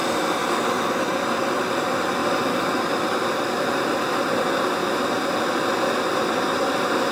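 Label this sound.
gas torch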